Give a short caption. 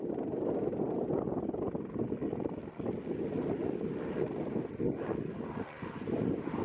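Hyundai i20 N rally car running hard at speed on the stage: a loud, continuous engine and road noise that swells and dips.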